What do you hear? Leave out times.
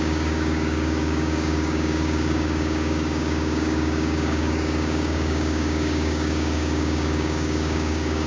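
Workboat engine running steadily under load while a high-pressure water jet blasts piles of shellfish seed off the deck, with a continuous hiss of spray over the engine.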